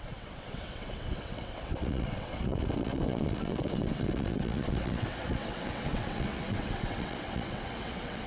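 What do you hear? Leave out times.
SEPTA Silverliner IV electric commuter train passing at speed, its wheels rumbling and clattering on the rails.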